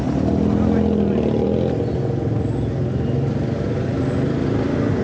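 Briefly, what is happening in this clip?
Street traffic: cars running along a city road.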